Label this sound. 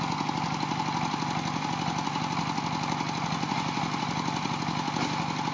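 sawmill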